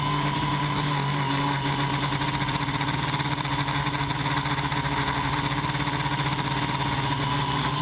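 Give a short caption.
A homebuilt drone's motors and propellers whining steadily, loud and close, as picked up by the camera it carries. The pitch wavers slightly through the flight.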